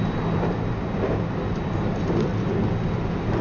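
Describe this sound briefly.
JR West 223 series 2000-subseries electric train running at speed, heard from just behind the cab: a steady rumble of wheels on rail with a few light clicks.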